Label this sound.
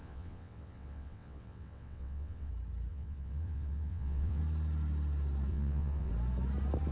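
car engine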